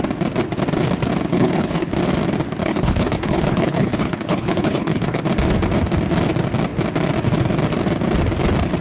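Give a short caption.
Aerial fireworks barrage: many shells bursting in rapid succession.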